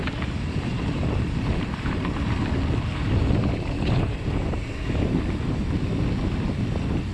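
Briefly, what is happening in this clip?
Wind buffeting the camera microphone on a moving mountain bike, over the steady rumble of knobby tyres rolling on a dirt trail, with a few light clicks from the bike.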